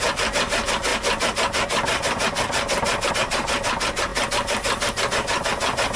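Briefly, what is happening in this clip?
Chaff cutter (toka) chopping green fodder.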